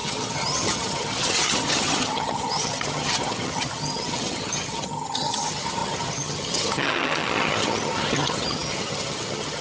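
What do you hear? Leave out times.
Outdoor forest ambience with birds chirping, short high upward-sweeping calls repeating throughout.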